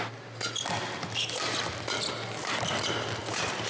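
Badminton rally sounds in a large indoor hall: scattered sharp hits of rackets on the shuttlecock, and shoe squeaks and footsteps on the court, over a low steady hum.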